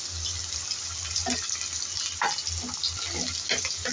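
Prawns, sliced onion and garlic frying lightly in oil in a pan, with a steady soft sizzle. A wooden spatula scrapes and knocks against the pan a few times as they are stirred.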